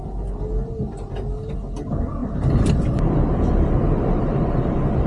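Diesel engine of a tractor-trailer heard from inside its cab, running and getting louder about two and a half seconds in as the truck pulls away, with a few short clicks.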